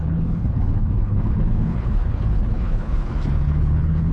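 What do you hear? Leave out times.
Nissan 350Z's 3.5-litre V6 engine heard from inside the cabin as the car pulls away and drives, with road noise.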